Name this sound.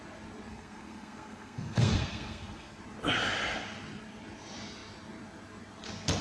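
body impact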